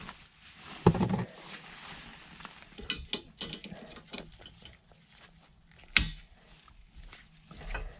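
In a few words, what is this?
tubing cutter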